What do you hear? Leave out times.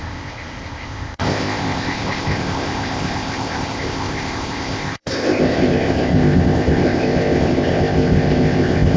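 Several cut-together stretches of steady machine noise: first a low hum with two held tones.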